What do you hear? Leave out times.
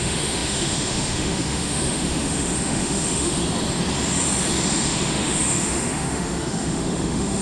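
Jet aircraft engines running: a steady rumble and hiss under a high whine.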